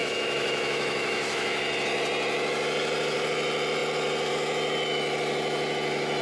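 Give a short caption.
Engine sound of an RC Kirovets K-700 6x6 model tractor-dumper loaded with gravel, running steadily.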